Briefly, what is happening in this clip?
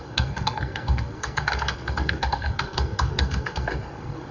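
Typing on a computer keyboard.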